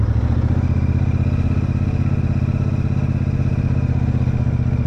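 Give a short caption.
Royal Enfield Super Meteor 650's 648cc parallel-twin engine running while the bike is ridden.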